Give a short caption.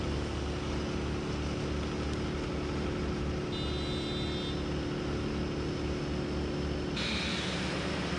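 Tracked stump grinder's engine running steadily at high speed.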